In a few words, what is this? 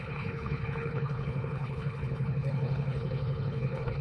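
boat engine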